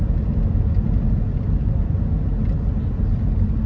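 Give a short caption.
Car driving at steady speed: a continuous low rumble of tyres and engine.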